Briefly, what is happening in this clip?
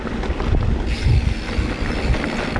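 Wind buffeting the microphone in uneven low rumbles.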